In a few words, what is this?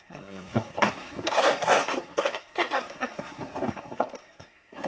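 rummaging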